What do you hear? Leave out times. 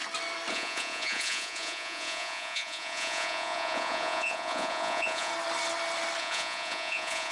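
Yanmar mini excavator with a hydraulic crusher jaw breaking up brick and concrete walls. Masonry cracks and crumbles and rubble falls in an irregular run of sharp knocks and crunches, over a steady whine from the machine.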